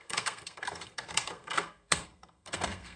Wooden door unlocking with a key
A wooden door being slowly unlocked with a key.
door, door-key, field-recording, foley, key, keys, open, open-door, unlock, wood, wooden-door